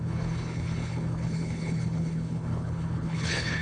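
Low steady electrical hum, with a faint breath near the end.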